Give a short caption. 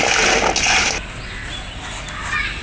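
Raw potato cubes tossed and rubbed by hand in a stainless steel bowl to coat them with turmeric and salt.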